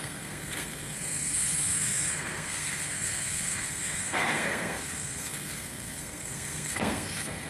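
Compressed control air hissing steadily from the open supply line of a pneumatic thermostat as plastic tubing is wiggled onto its fitting. The hiss grows louder about a second in for a second or so, and a sharp click sounds near the end.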